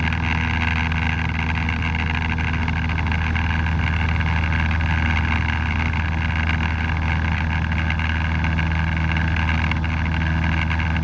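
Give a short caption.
Cessna 172's piston engine and propeller droning steadily in the climb after take-off, heard inside the cabin. There is a strong, even low hum with no change in pitch.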